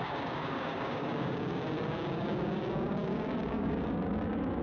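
McDonnell Douglas F/A-18 Hornet's twin General Electric F404 turbofans in full afterburner, a loud, steady jet noise as the fighter takes off and climbs away. A sweeping, phasing effect glides down and then back up through the noise.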